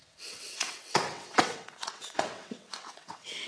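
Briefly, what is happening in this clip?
A crawling baby's close breathing and sniffing, broken by several sharp slaps and taps, the kind made by hands patting a tiled floor.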